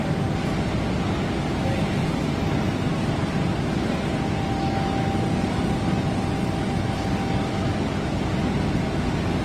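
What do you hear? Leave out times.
Steady factory-floor machinery noise, an even rumble and hum with a faint held tone in it.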